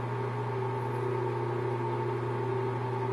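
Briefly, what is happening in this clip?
Small metal lathe running steadily, a constant motor hum with several held tones, while it spins a brass rifle case whose neck is being shaved by a hand-held neck turner.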